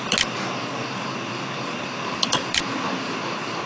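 Computer mouse button clicks: two just after the start and three more about two and a half seconds in, over a steady low hiss.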